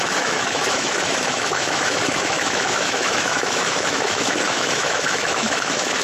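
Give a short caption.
Smouldering campfire embers crackling and hissing steadily.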